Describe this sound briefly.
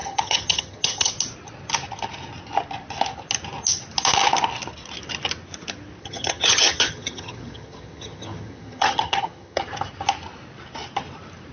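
Small yellow plastic toy tea-set pieces (teapot, spoons, forks) being handled and set down on a table: irregular light clicks, taps and scrapes with a few louder knocks.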